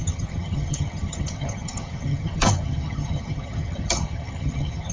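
Typing on a computer keyboard: a run of light key clicks with two louder, sharper strikes about a second and a half apart, over a steady low hum.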